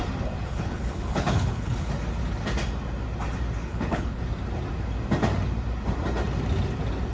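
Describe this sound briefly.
BEC819 series DENCHA battery-electric train running along the track, heard from inside the leading car: a steady low rumble with irregularly spaced sharp clicks of the wheels passing over rail joints.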